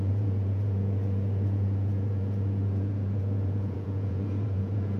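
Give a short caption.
Steady drone of sugar mill machinery: a deep, unchanging hum with several overtones stacked above it.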